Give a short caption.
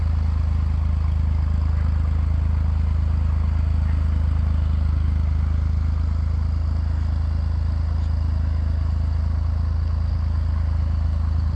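Small tractor engine running steadily under load as it pulls a two-bottom moldboard plow through sod, with a loud, even low hum.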